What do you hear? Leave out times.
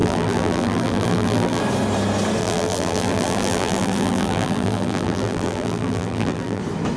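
SNCF BB 15000 electric locomotive and its coaches passing close by, with a steady hum that grows louder as the locomotive draws alongside. Faint wheel clicks over the rail joints follow as the coaches roll past.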